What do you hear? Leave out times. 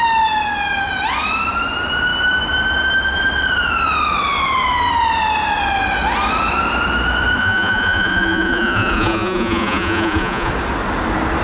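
A Fiat Ducato emergency ambulance's siren on a slow wail. Each cycle sweeps up quickly.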